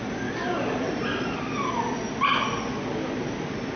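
A dog giving short cries that fall in pitch, then one sharp, loud yelp about halfway through, over background chatter.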